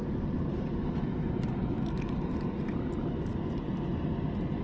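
Steady low drone of the lakeside power plant running, with a few faint ticks in the middle.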